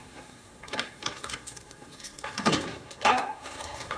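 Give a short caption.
Kitchen clatter: scattered knocks and clinks of dishes and things being handled at a counter and refrigerator.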